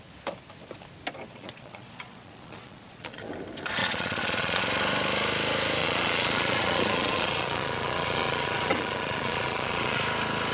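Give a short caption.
A few clicks and rattles while the pocket bike is being started.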